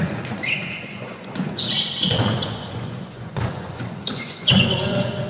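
A football thudding off feet and the hard floor of a large sports hall, with several short, high squeaks of trainers on the court surface, the loudest near the end, echoing in the hall.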